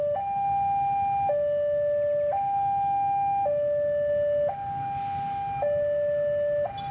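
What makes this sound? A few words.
level crossing alarm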